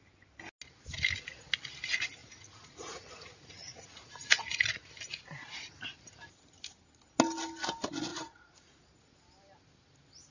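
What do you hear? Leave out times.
Irregular metallic clinking and clattering, like metal utensils being handled.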